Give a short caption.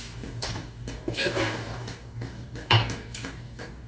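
Chicken gizzards frying and sizzling in a metal frying pan while a spatula stirs and scrapes them, with repeated clicks and knocks of the spatula against the pan.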